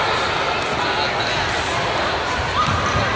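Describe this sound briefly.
Busy gymnasium with a hard echo: many children and adults talking indistinctly over one another, with soccer balls thudding and bouncing on the hardwood floor now and then.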